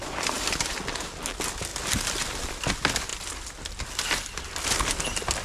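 Irregular crunching and rustling through dry brush and grass, with a faint steady high tone near the end.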